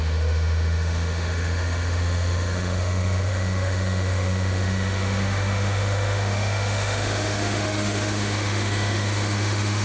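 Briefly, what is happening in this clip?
Diesel engine of a Caterpillar (DJB) articulated dump truck running steadily as the loaded truck drives.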